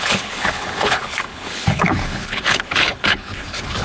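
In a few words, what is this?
toothbrush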